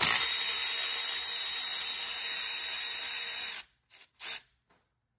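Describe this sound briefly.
Cordless electric ratchet spinning out a 13 mm bolt.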